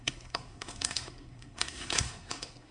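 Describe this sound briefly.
Handling noise from an Asus ultrabook's parts being lifted, turned and set down on a wooden table: scattered clicks, knocks and rubbing.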